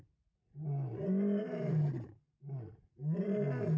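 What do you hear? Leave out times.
Male lion roaring.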